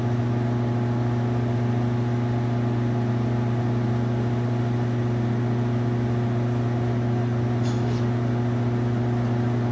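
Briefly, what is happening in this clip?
Knorr paper pile lift raising its loaded platform: a steady electric-motor hum.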